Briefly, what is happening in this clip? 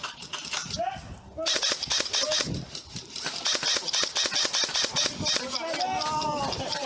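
Airsoft rifles firing in rapid bursts, a fast run of sharp clicks, with players shouting over them.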